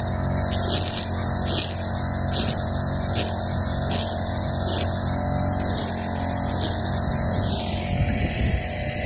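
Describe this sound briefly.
Backpack brush cutter's small engine running steadily at cutting speed as its string-trimmer head works through tall grass.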